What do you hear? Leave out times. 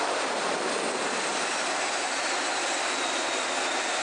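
ATR 42-300's Pratt & Whitney PW120 turboprops running on the stand.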